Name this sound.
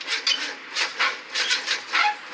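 scraping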